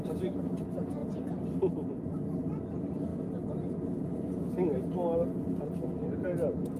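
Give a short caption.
Steady interior hum of a JR East E231-series commuter train heard from inside the carriage as it pulls slowly along a station platform, with a few short bursts of low voices.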